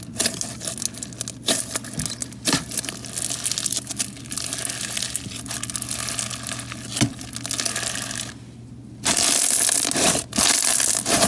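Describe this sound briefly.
Bead-filled slime, thick with iridescent tube-shaped beads, being stretched, pressed and squished by hand: a dense crackling and crunching of many small clicks.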